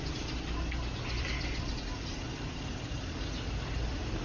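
Steady low background rumble, like a motor running, with a few faint clicks.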